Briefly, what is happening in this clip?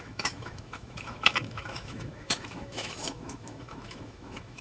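Scattered light plastic clicks and taps from a CPU cooling fan being handled and fitted onto a motherboard, its push-pin feet being lined up with the four mounting holes.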